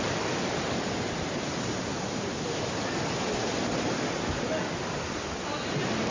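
Rough sea surf breaking on a sandy beach: a steady, even rush of waves.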